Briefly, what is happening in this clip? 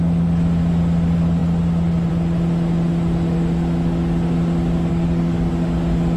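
Cockpit drone of a de Havilland Canada DHC-6 Twin Otter seaplane's twin turboprop engines and propellers in flight.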